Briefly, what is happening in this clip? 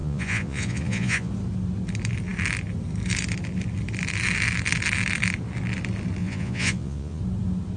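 Pointed steel dip-pen nib scratching across paper in copperplate strokes, in short irregular bursts with pauses between letters and for a few longer strokes. A steady low hum runs underneath.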